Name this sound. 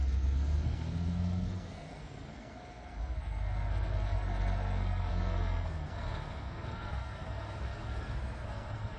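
truck engine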